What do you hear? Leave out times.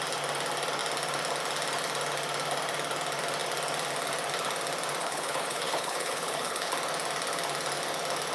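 TIPTIG hot-wire TIG welding on stainless steel: the arc burns with the filler wire fed into the pool, making a steady, harsh noise.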